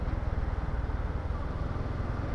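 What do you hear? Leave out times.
Motor scooter running at riding speed with steady wind rumble, in city traffic.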